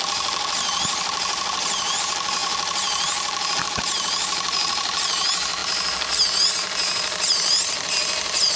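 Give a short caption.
Model steam plant's small water pump running.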